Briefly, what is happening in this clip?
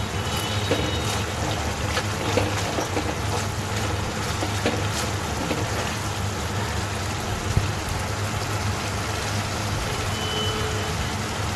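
Thick onion-tomato spice masala bubbling as it simmers in an aluminium pot, with scattered small pops over a steady low hum. The paste has been fried down until the oil rises to the top.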